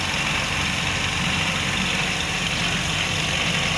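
Steady low machine hum, like an engine running at idle, holding an even level throughout.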